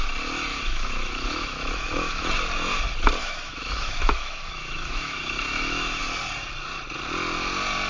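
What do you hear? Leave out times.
Dirt bike engine revving up and down as it is ridden over rough trail, with clattering knocks from the bike and the terrain.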